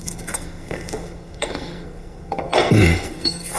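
Handling noise of a hand-operated dispensing gun and a plastic coaxial mortar cartridge: small clicks, then a loud clunk and clatter about three seconds in as the cartridge is fitted into the gun, followed by a few lighter rattles.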